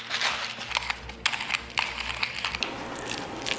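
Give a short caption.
Hand pepper mill grinding black peppercorns, a gritty crunching in a run of short, irregular twists.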